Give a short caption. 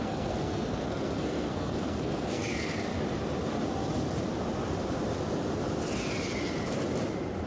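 Steady loud roar of a packed football stadium crowd in the stand.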